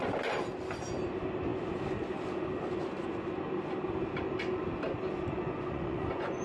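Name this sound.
metal parts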